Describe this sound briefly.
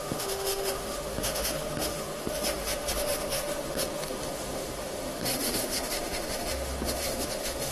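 Soft-lead pencil writing on paper: scratchy strokes and small taps of the lead in quick, irregular runs.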